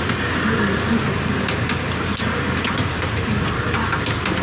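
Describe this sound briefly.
Outdoor field ambience: a steady hiss broken by frequent, irregular sharp ticks, with faint distant voices now and then.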